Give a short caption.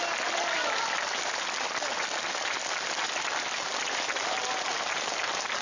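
Audience applauding steadily, with a few voices heard briefly over the clapping.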